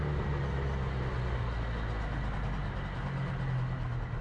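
Steady low engine drone and road noise of a moving vehicle, picked up by its own onboard camera.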